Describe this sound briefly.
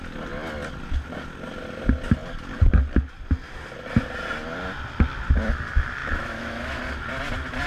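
Enduro dirt bike engine revving up and down as the bike is ridden hard along a rough dirt trail, heard from a helmet-mounted camera, with frequent knocks, rattles and buffeting from the bumps.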